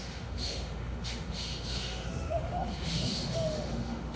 TropicalBirds-ElSalvador-EarlyMorning
Recorded early morning (5am) with iphone 11. Massaged a bit with Audition to clean up background ambient noise from street.